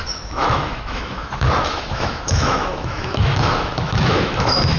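A basketball being dribbled on a hardwood gym floor, bouncing in an uneven rhythm of roughly one bounce a second, with a few short high squeaks between the bounces.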